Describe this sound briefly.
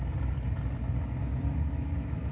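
Fox-body Ford Mustang drag car doing a burnout: the engine is held at high revs, its pitch wavering up and down, while the rear tyres spin.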